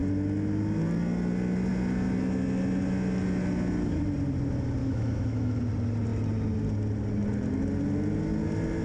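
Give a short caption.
Snowmobile engine running under way, its pitch rising and falling several times as the throttle is opened and eased off.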